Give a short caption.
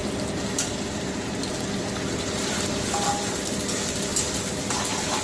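Onions and ginger-garlic-cumin paste sizzling in hot mustard oil in a kadai, with a metal spatula scraping and clicking against the pan as it is stirred.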